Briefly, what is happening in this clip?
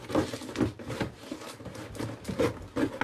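Cardboard shipping box being cut and pulled open by hand. A blade scrapes through packing tape, with irregular cardboard scuffs, rustles and knocks.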